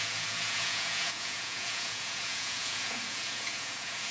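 Mushrooms and onions with ground spices sizzling in olive oil in a wok, a steady frying hiss, while a spatula stirs them.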